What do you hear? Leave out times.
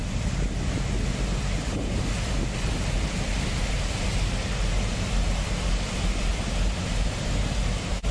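Strong wind buffeting the microphone over a steady rush of churning water: a tug's propeller wash as it runs at full thrust against a mooring line in a bollard pull test.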